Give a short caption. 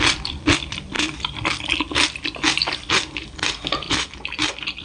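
Close-miked chewing of food in the mouth.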